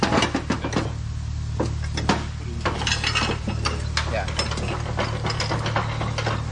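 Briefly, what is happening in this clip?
Irregular metal clinks and knocks as an aluminium marine-engine expansion tank and its fittings are handled in a bench vise.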